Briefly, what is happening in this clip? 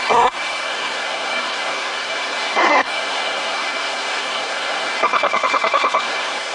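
Icom IC-R2 radio scanner in AM mode tuned to 433.92 MHz.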